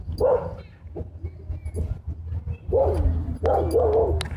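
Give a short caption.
Dogs vocalizing in play while tugging on a rope toy.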